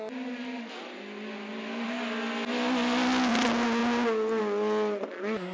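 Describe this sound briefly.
Peugeot 208 rally car's engine revving hard at full throttle, its pitch climbing and dropping again and again with gear changes and lifts off the throttle.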